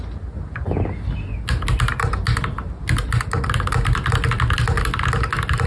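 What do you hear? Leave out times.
Keys of a Keychron Q11 aluminium-cased split mechanical keyboard being pressed.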